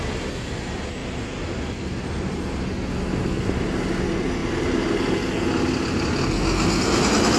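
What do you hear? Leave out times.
City street traffic with buses and other vehicles passing, engines running.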